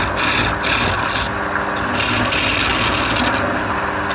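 A turning tool cutting a spinning wooden blank on a wood lathe: a rough, rasping hiss that swells and fades in repeated strokes as the tool is worked into the wood, over the steady hum of the running lathe.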